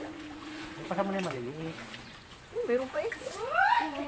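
Voices of people at the pond without clear words: a long held vocal note, then rising calls near the end.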